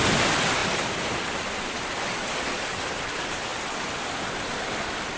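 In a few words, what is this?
noise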